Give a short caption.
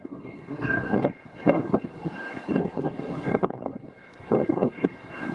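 Stainless-steel passenger cars of a Via Rail train rolling slowly past, wheels knocking irregularly over the rails.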